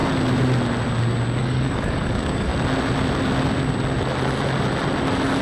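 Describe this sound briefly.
A model airplane's motor and propeller run loud with a thin steady high whine.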